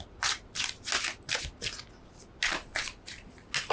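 Tarot cards being shuffled and handled: about ten quick, papery flicks and snaps at an uneven pace.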